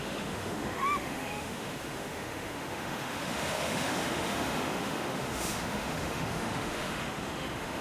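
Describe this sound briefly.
Ocean surf washing steadily onto a sandy beach, with runs of short, repeated high calls from birds over it.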